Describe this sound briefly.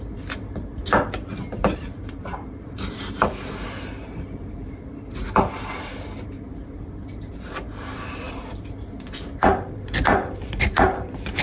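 Chef's knife chopping cucumber on a wooden cutting board: a few scattered knocks.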